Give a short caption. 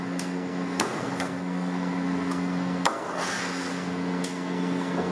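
Meat cleaver chopping frozen fish blocks on a wooden cutting board.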